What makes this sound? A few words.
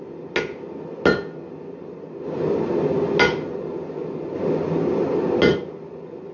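hammer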